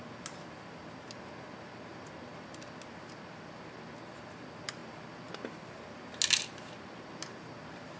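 Small sharp clicks and taps of a small screwdriver and laptop parts being handled, with a short clattering rattle about two-thirds of the way through and a couple more clicks near the end.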